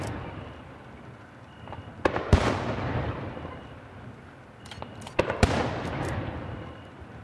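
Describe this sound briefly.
Aerial firework shells bursting.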